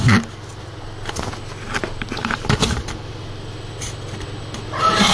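A loud thump about a third of a second in, a few sharp clicks near the middle and a rustling stretch near the end, over a low steady hum.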